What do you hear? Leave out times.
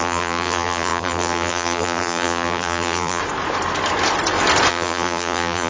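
Small electric motor turning the drum of a homemade toy concrete mixer, a steady whirring rattle.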